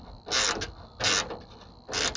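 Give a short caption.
Short mechanical clicks and scraping strokes from hand work on the truck.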